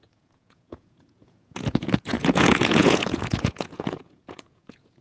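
Plastic bag of shelled sunflower seeds crinkling and rustling as a hand reaches in for seeds, a dense crackle for about two seconds starting a little before halfway in.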